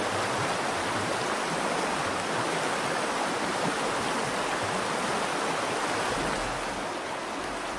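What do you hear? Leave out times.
Virgin River rushing over stones in shallow riffles.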